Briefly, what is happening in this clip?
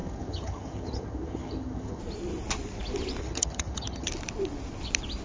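Feral pigeons cooing softly, with faint high chirps from small birds over a low steady rumble.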